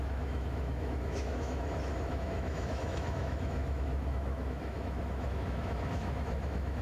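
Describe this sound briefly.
Three G class diesel locomotives hauling a grain train at low speed, their engines giving a deep, steady drone.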